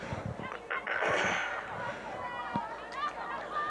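Distant players' voices calling out across an outdoor soccer field. About a second in there is a short, loud burst of noise with a couple of sharp strokes.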